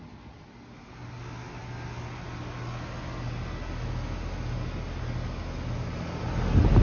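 Outdoor air conditioner condensing units running in cooling mode, a steady low hum of compressor and fan that grows louder from about half a second in. Near the end comes a much louder rough rush of air from a condenser's top-discharge fan close up.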